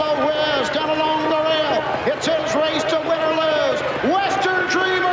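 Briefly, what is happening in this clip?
Harness-race commentary: a man calling the stretch drive and finish continuously in a raised, high-pitched voice, stretching out some words.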